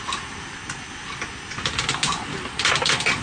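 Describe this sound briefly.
Light clicks and taps of hand tools and solder wire against a circuit board during soldering.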